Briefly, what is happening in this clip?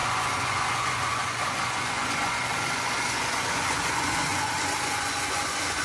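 Reciprocating saw cutting through the truck's steel exhaust pipe, a steady motor whine over a buzzing hum.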